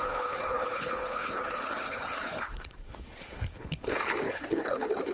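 Ice auger drilling a hole through first ice with a steady whine that stops about two and a half seconds in. It is followed by scraping and crunching of ice for a second or so.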